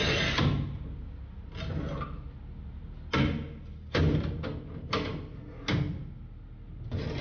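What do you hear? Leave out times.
Irregular knocks and clatters of hard objects being handled.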